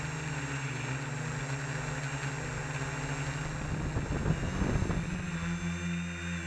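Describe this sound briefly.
Homebuilt Gaui 330X quadcopter's motors and propellers humming steadily, heard from a camera slung under the airframe.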